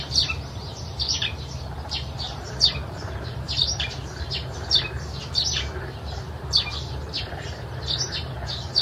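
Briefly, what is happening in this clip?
Small birds chirping: many short, high chirps repeating over a faint steady background hum.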